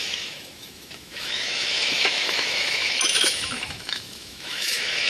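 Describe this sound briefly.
Rebar scraping through the soil as it is levered out with a chain-and-wooden-lever puller.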